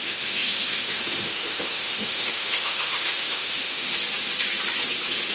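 Beef roasts searing in hot olive oil in an Instant Pot's inner pot on the sauté setting: a steady sizzle, easing a little near the end.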